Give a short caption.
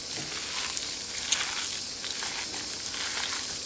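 Hands squishing and kneading a raw ground-meat mixture in a glass bowl: an irregular run of small crackles and squelches, with no steady rhythm.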